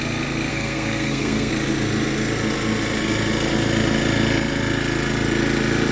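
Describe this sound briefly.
Riding lawn mower's engine running steadily while mowing, growing louder and softer as the mower moves across the lawn.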